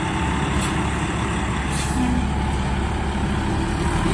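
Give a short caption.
Pierce Arrow XT fire engine's diesel engine running as the truck moves off, with a few brief hisses of air from the brakes.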